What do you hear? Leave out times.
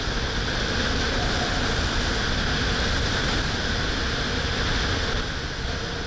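Wind buffeting the microphone: a steady rushing noise with rumbling at the low end.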